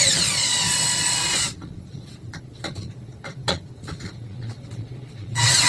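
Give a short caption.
Cordless drill running into the wood of a shelf frame.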